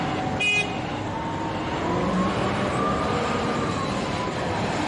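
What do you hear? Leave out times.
Volvo L350H wheel loader's diesel engine working hard.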